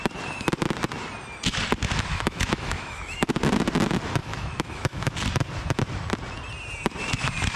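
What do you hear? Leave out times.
Fireworks display fired close by: a rapid, continuous string of launches, pops and bangs from ground-fired comets and aerial shells.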